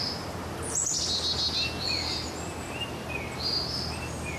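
Woodland songbirds. One bird sings a short, high trilled phrase that runs downward about half a second in, while others give scattered short chirps over faint steady background noise.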